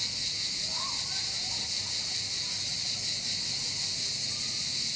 Villa and Botanic Garden, Karasan (by Alushta Uteos), Crimea, Ukraine - botanic garden, above the sea, cicades & waves
Sitting above the beach, listening to the cicades, a rinse and seawaves with the zoom recorder. svetlana introduces the villa / castle, afar kids play in the water.
karasan, once a village, got sourrounded by a sanatorium complex built in the 60ies. the about 80 former citizens at the time were resettled to other towns when the whole area was sold to an infamous gas-company. only two residents remained protesting. they are still there. we live here, inmidst a forest from pine, bamboo, cypresses, olives and peaches with that 86-year-old woman in a pretty hut.
don't mind the broken windows of the sanatorium, it is still intact, old lung-patients dry their self-caught fish. the soviet sport-site falling apart in the sun it looks like greek ruins from centuries ago - the tourists are dying out.